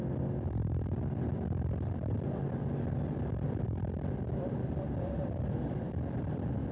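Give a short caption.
2017 Camaro SS 1LE's V8 under hard acceleration in one gear, heard from inside the cabin, its note climbing as revs rise toward about 5,800 rpm along with wind and tyre noise.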